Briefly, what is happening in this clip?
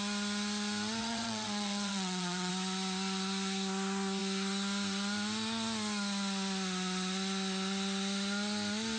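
Chainsaw running at high revs and cutting into anjili (wild jack) wood.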